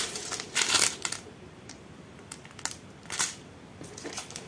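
Small plastic bags of diamond-painting drills crinkling as they are handled and shifted on the canvas. The crinkling comes in a few short, faint bursts: at the start, about a second in, and again around three and a half seconds, with light ticks between.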